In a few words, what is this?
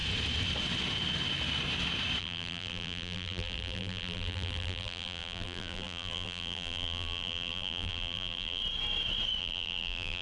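train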